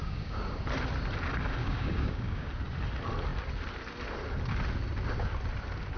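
Downhill mountain bike riding down a dirt jump trail: a steady low rumble of wind buffeting the camera microphone, with the noise of tyres on dirt and a few brief rattles of the bike.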